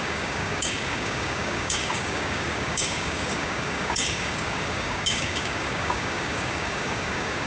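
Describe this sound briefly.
Metal thurible clinking against its chains as it is swung to incense the Gospel book before the reading.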